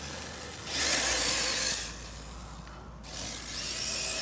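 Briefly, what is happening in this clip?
Arrma Typhon 6S 1/8-scale RC buggy's brushless electric motor and drivetrain whining as it runs across grass, swelling and easing off with the throttle.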